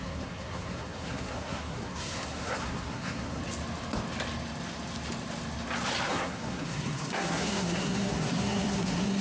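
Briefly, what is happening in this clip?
New Way rear-loader garbage truck working its hydraulics: the engine held at a raised, steady speed with a hydraulic whine while the cart tippers dump two plastic Euro carts.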